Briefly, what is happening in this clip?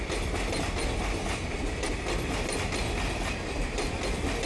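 Indian Railways express passenger coaches passing at speed, their wheels clattering over the rail joints in a dense run of clicks over a steady rolling rush.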